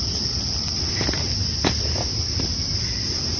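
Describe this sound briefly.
A steady, high-pitched insect chorus, with a few short scuffs and clicks of footsteps on a dirt path.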